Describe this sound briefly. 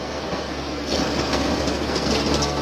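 Land Rover Series II on the move, its engine, gearbox and road noise heard inside the cab as a loud, steady drone.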